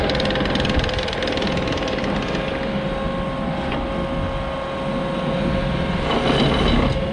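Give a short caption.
ASV RT40 compact track loader's diesel engine running under load with a steady whine, while its hydraulic Harley rake churns through dry soil.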